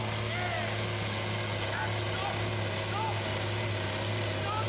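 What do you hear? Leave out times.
Ford TW-20 tractor's turbocharged six-cylinder diesel engine running steadily under heavy load as it pulls a sled down the track.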